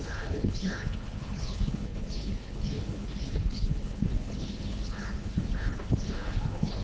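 Birds calling over and over in the background, above a crowd of goats shuffling and feeding at a fodder pile, with scattered knocks and rustles as they push against the pen rails.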